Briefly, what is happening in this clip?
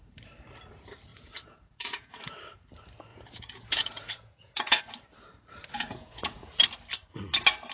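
A 21 mm steel socket on a long bar clinking against the lug nuts and wheel studs of a steel wheel as the lug nuts are broken loose one after another: sharp metallic clinks at irregular intervals.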